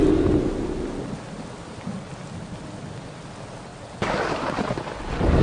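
Heavy rain pouring onto pavement, with thunder: a low rumble at the start fades over about a second and a half. The rain suddenly grows louder about four seconds in, and another rumble rises near the end.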